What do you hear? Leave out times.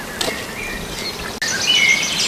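Woodland birds chirping and trilling, with scattered footsteps on a dirt track.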